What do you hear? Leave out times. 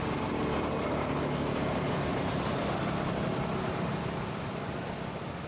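Motor vehicle passing nearby.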